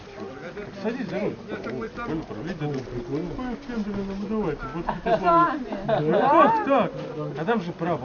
Rubikiai, Lithuania, russian tourists
drunken roussian tourists at the lake